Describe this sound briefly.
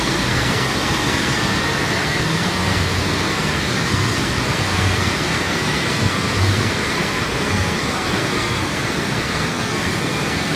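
Floodwater spilling through open dam floodgates and churning in the swollen river below: a steady rush of white water.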